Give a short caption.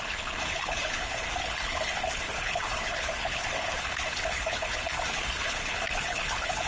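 Steady trickle of a small stream running over rocks.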